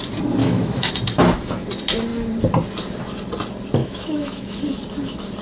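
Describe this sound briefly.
Kitchen utensils clattering: a spoon and dishes clinking and knocking in a handful of sharp, separate clinks.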